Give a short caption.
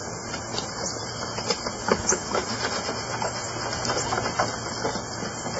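Goat hooves tapping and clattering on the wooden planks of a suspended bridge, in quick irregular steps, over a faint steady low hum.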